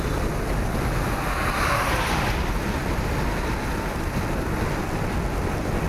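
Steady wind rumble on the microphone with tyre and road noise from a velomobile riding along a highway. A brief hiss swells and fades about two seconds in.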